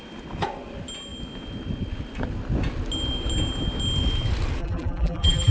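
A mountain bike rolling on a dirt trail, giving off a thin, steady, high-pitched whine that cuts in and out three times. A couple of sharp knocks come early, and the rumble of tyres and wind grows louder toward the end as the bike gathers speed.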